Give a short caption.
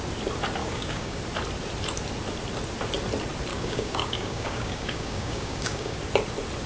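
Close-up chewing of soft spiral macaroni and cheese, faint and wet, with a few light clicks.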